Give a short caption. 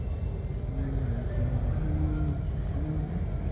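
A man's voice talking in the background, the words not clear, over a steady low rumble.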